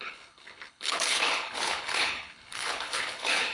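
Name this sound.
toy blaster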